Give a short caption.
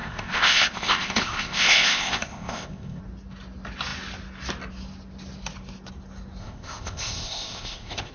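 Printed card and paper being handled and slid over a cutting mat.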